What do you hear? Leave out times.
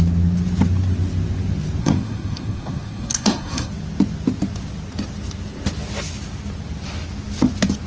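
Cardboard box packaging being cut and handled: scattered sharp clicks and snaps.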